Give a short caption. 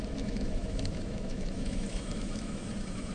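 Wind buffeting the camera's microphone as the bicycle rolls along, a loud, steady low rumble mixed with tyre noise on the road.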